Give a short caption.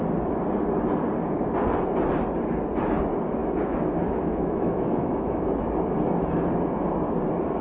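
Metro train running between stations, heard from inside the passenger car: a steady rumble of wheels and running gear on the track.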